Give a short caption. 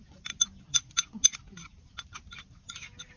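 Metal spoon clinking and scraping against a small ceramic bowl while stirring a sauce: an irregular series of light, ringing taps.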